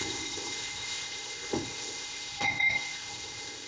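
Chopped garlic frying in hot lard in a pan, with flour just added for a roux: a steady, gentle sizzle. Two sharp ringing clinks come close together a little under two and a half seconds in.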